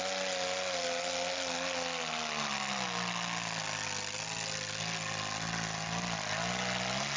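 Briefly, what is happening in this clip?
Mud truck engine running hard at high revs while churning through a mud pit, with the hiss of spraying mud.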